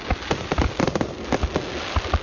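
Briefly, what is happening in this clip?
Fireworks going off.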